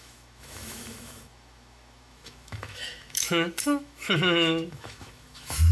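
A man's wordless vocalising, a few hummed sounds that slide up and down in pitch, starting about three seconds in. Near them come a couple of sharp metallic clicks from a steel toggle clamp being worked.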